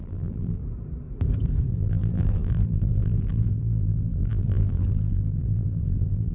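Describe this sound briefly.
Low, steady rumble of a car driving along a road.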